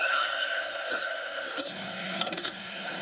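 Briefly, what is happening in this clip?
Electric hand mixer whipping heavy cream in a glass bowl.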